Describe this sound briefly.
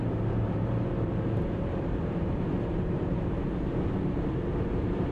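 BMW 5 Series turbocharged three-litre inline-six engine accelerating hard at full throttle from a standstill up through the gears, its pitch rising and stepping as it shifts.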